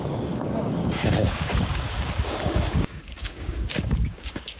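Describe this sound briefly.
Footsteps on wet bare rock.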